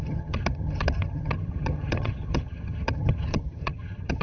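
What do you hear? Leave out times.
Vehicle driving over a rough dirt road, heard from inside the cabin: a steady low rumble of engine and tyres, broken by frequent irregular knocks and rattles as it goes over the bumps.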